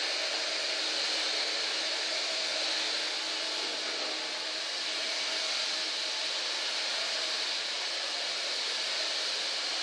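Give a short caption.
Handheld hair dryer running steadily during a blow-dry.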